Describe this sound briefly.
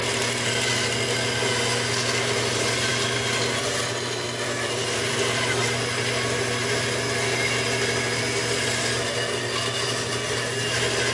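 Bandsaw running with a steady motor hum, its blade cutting through stacked wooden spoon blanks.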